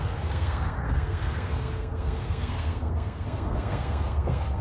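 Soft-bristle brush on an extension pole scrubbing wet lap siding, a steady rubbing swish with brief breaks between strokes. It is a light scrub, agitating the dwelled soft-wash chemical to loosen caked-on fly residue.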